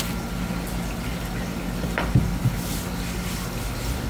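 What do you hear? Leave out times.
Steady low hum in the background, with scattered sharp knocks and taps as plates and fish are handled and a long sashimi knife works fish fillets on a plastic cutting board.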